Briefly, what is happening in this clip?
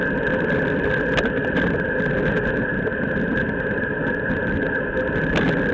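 Wind and road noise on a bicycle-mounted camera's microphone while riding at speed: a loud, steady rush with tyre hum on the asphalt, a constant high tone over it, and a few faint clicks.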